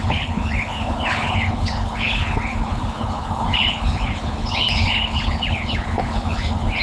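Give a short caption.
Many small birds chirping in quick, scattered bursts over a steady low rumble, with a few faint knocks.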